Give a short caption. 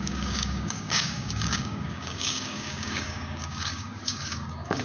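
Steel spoon mixing a thick, oily chilli-coated bitter-gourd pickle in a metal pot: wet squelching with irregular clinks and scrapes of the spoon against the pot, the sharpest a few times through.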